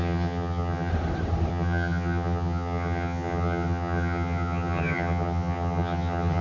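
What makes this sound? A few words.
diesel locomotive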